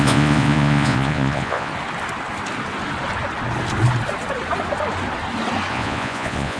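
Roadside outdoor noise: a vehicle engine's steady hum for the first second and a half, then a steady rush of traffic and wind on the microphone, with a brief low hum about four seconds in.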